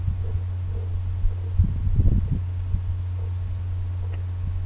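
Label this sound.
handling noise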